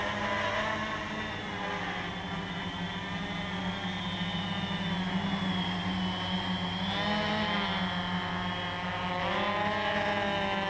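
Hexacopter's six NTM 2826 1000kv brushless motors spinning 9x4.7 nylon-carbon propellers in flight: a steady buzzing hum whose pitch shifts up and down as the motor speeds change, most noticeably about seven and nine seconds in.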